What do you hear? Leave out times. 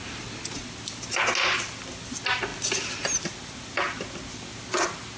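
Unwrapped hard candies being set down one by one on baking paper.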